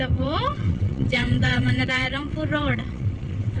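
Steady low rumble of a vehicle driving, heard from inside, with a person's voice over it in long held notes that glide up and down between them.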